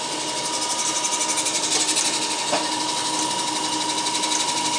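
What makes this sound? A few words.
cylindrical grinder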